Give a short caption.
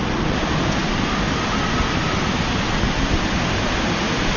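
Airport terminal ambience: a steady hiss of ventilation and distant activity.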